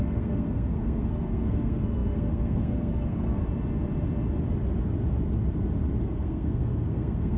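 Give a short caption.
Cabin noise inside a Boeing 737 MAX 8 during its descent: a steady rush of airflow and the CFM LEAP-1B engines, heavy in the low end.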